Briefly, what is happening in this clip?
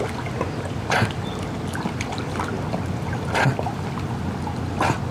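Two dogs paddling across a swimming pool.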